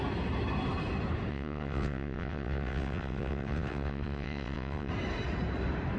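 CSX freight train rolling past: a steady rumble of wheels and cars on the rail, with a faint high squeal of wheel flanges rubbing the rail on the curve about four and a half seconds in.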